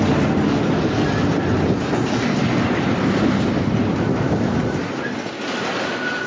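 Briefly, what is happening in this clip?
Double-stack intermodal container train rolling past at close range: the steady rumble and clatter of its wheels on the track.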